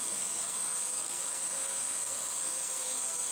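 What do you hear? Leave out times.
Cicadas droning in a steady, high-pitched summer chorus.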